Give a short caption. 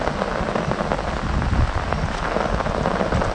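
Steady rain pattering on an umbrella held overhead, with low gusts of wind rising and falling now and then.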